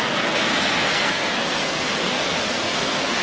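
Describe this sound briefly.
Steady rush of the Maligne River's fast-flowing water pouring through a narrow canyon in cascades and falls.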